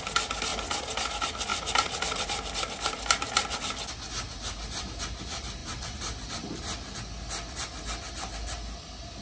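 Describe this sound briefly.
Raw potatoes being grated on a metal box grater into a metal pot.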